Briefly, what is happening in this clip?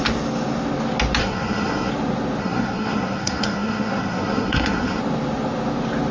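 Scattered, irregular clicks of a computer keyboard and mouse during 3D modelling work, about a dozen separate presses over a steady low background hum.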